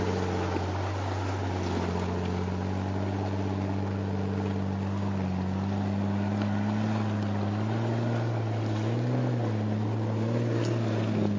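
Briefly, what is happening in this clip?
Off-road Jeep Wrangler's engine working under load, revving up and down.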